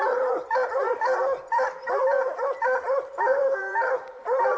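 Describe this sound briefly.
A pack of coonhounds barking treed at the base of a tree, a steady, overlapping chorus of rapid barks and howls with no letup: the sign that the dogs have game, here a raccoon, treed.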